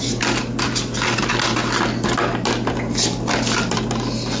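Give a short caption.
Pokémon trading cards being flipped through by hand: irregular soft clicks, taps and rustles of card stock as cards are slid off the stack one after another, over a faint steady hum.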